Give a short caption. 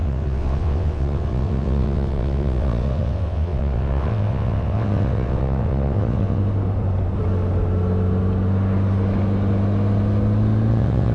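Yamaha inline-four motorcycle engine running under way at steady revs, over a constant rush of riding noise.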